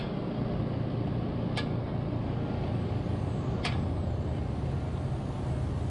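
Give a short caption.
Screwdriver work on an AC condenser's capacitor mount: a handful of sharp metal clicks and taps, spread out, over a loud steady low hum from an unidentified source.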